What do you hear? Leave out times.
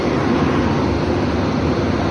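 Indian Railways electric locomotive standing switched on, its machinery giving a loud, steady rushing noise.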